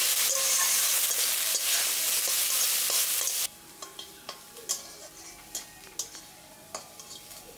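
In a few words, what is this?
frying onion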